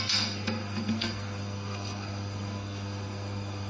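A few light metallic clicks in the first second or so as a hex key is seated and turned in the fixing bolt of a Shimano freehub, tightening it onto the hub. A steady low hum runs under it.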